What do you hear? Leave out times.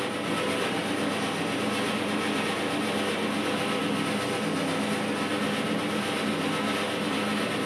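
A 10 kg dough kneader running steadily, its motor and drive giving a loud, even drone while the mixing shaft turns through the flour.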